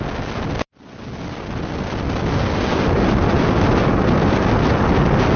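Strong wind from a nearby tornado's inflow blowing across the microphone, a loud steady rushing noise. It cuts out for a moment about half a second in, then comes back and grows louder.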